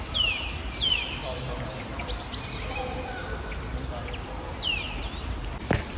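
Small birds calling: a scattering of short chirps, each falling in pitch, over a low steady outdoor background. One sharp click near the end.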